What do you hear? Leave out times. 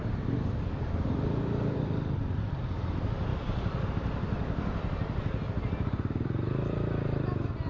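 Motor scooter engine running while riding slowly in traffic, its note rising and falling with the throttle over a steady low rumble.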